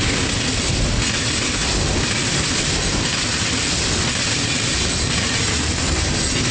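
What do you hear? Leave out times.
Freight cars (boxcars, covered hoppers and tank cars) rolling past close by: a steady rumble and clatter of steel wheels on the rails.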